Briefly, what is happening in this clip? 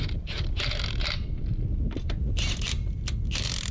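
Cordless impact wrench run in short bursts, spinning the wheel's lug nuts down snug, with the socket clinking and scraping on the nuts between bursts, over a steady low rumble.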